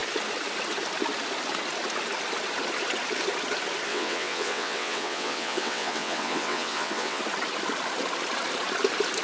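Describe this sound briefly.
Small shallow stream trickling steadily over stones.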